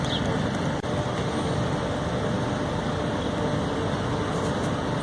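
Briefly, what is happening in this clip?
Steady outdoor background noise: a low, even rumble with no distinct event.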